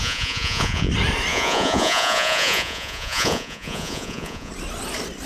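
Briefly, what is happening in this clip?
Traxxas Sledge electric RC monster truck running on 6S: its brushless motor whines up and down in pitch as it is throttled, over a steady noise of tyres on rough ground.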